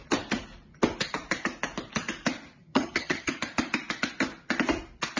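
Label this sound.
tap shoes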